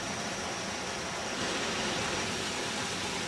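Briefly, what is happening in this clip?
Waterfall and stream water rushing steadily, its loudness and tone changing abruptly several times, with a thin steady high tone above it in places.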